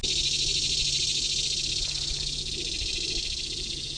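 A single sharp click, then a steady high-pitched insect buzz with a fast fine pulsing, over a faint low steady hum.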